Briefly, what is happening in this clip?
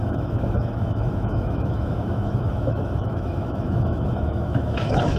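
Steady road and engine noise of a vehicle driving at highway speed, heard from inside the cabin.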